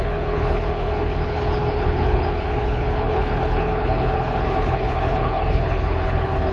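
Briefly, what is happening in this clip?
Pickup truck driving on a dirt road, heard from inside the cab: a steady engine drone with a whine that drifts slightly in pitch, over a low road rumble.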